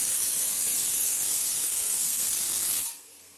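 Tomato and spice masala sizzling in hot oil in a pan as it is fried: a steady, loud hiss that cuts off abruptly about two and a half seconds in.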